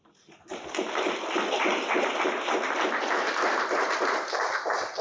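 Audience applauding, a dense steady patter of many hands clapping that begins after a brief silence about half a second in.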